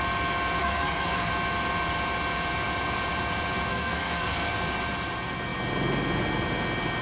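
Steady noise from a helicopter's cabin, with several high steady whining tones over a hiss. About three-quarters of the way through the tones fade and a lower rumble takes over.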